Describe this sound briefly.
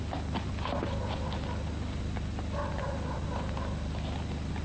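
Irregular knocks like hoof clops on a hard road, over a steady low hum.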